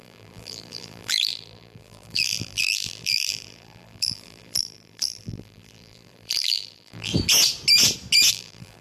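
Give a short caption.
Lovebird calling.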